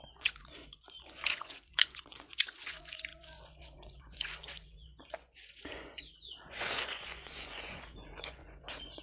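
Close-miked eating of boiled pork and rice by hand: wet chewing and lip smacks with many sharp mouth clicks, and a longer rustling stretch about seven seconds in.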